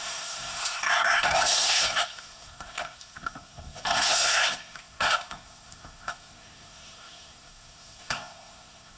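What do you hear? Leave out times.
Steel spoon stirring a liquid mixture in a stainless-steel saucepan.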